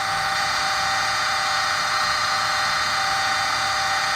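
Bachmann Class 25 model locomotive's DCC sound decoder playing the SWD U-Drive diesel engine idle, faint and steady, through a small double iPhone speaker.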